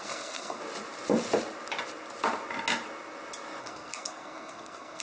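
Scattered light clicks and taps as small plastic hair-clipper accessories and a small pair of scissors are handled and set down on a wooden tabletop.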